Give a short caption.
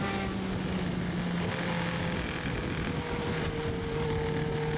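Motorcycle engine running under way, heard from the bike itself, with wind rushing over the microphone. Its pitch holds fairly steady with slow rises and falls.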